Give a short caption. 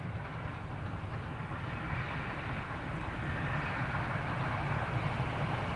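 DR class 52.80 2-10-0 steam locomotive 52 8079 working a passenger train under heavy steam, with a steady rumble of exhaust and running gear.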